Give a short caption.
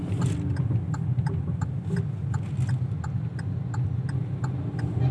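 A car driving, a steady low rumble of engine and road noise, with scattered light clicks and rattles.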